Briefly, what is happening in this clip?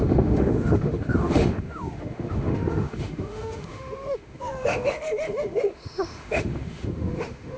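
Six-week-old Bernese mountain dog puppies whimpering and yipping.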